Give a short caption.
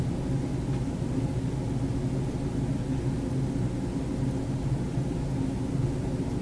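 Steady low hum of background room noise, unchanging, with no distinct events.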